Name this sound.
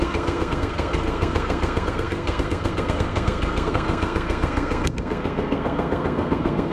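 scooter engine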